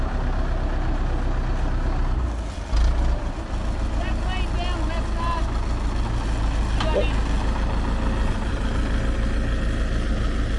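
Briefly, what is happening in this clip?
Fiat-Allis 8D crawler bulldozer's diesel engine running steadily as the dozer is driven onto a flatbed trailer.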